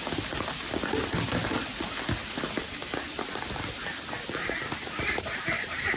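Rain pattering with scattered drops. From about halfway in, poultry call faintly in short repeated calls.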